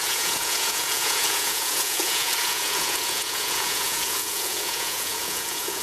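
Browned onions and oil sizzling in a steel pot after a splash of water has gone in, stirred with a wooden spoon: a steady hiss.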